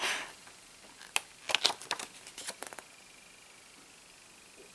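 Glossy paper pages of a CD booklet being handled and turned: a short rustle at the start, then a few light clicks and rustles over the next couple of seconds.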